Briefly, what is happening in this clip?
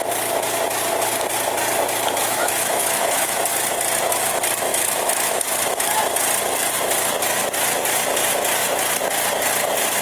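Fire truck engine running steadily and loudly, with a fast, even rasping pulse.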